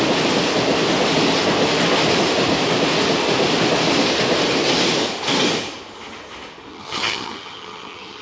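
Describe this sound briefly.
Passenger express hauled by an electric locomotive passing through a station at speed: a loud, steady rush of wheels on rail with clickety-clack from the coaches.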